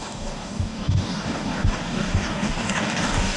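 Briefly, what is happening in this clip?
Electric RC trucks driving on gravel.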